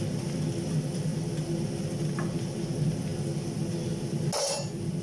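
Sliced okra frying in oil in a small pan, under a steady low hum, with one short sharp clink of a utensil on the pan about four seconds in.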